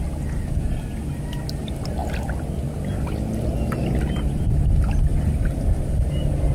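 Paddle strokes through river water beside a small canoe, with water swishing and dripping off the blade over a steady low rumble.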